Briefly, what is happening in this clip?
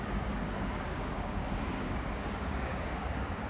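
City street traffic: cars and motor scooters running past in a steady rumble.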